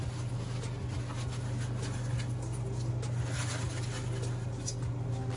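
A pan of vegetable curry simmering on a gas stove, with soft crackles and pops over a steady low hum. A little past the middle, a handful of green beans is dropped onto the curry, adding a brief patter of light knocks.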